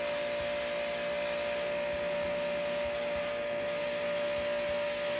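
Electric pressure washer running steadily, its motor giving a steady whine under the hiss of a water jet sprayed through a nozzle wand onto a split aircon's evaporator coil during cleaning.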